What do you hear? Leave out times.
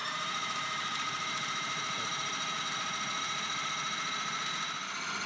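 Idealife IL-222 800 W electric food processor blending beef and tapioca flour into meatball paste. It gives four short bursts, each whine rising as the motor spins up and falling as it stops.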